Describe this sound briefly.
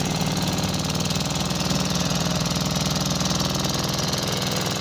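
Small inboard engine of a wooden fishing boat running steadily at a constant speed while the boat is under way.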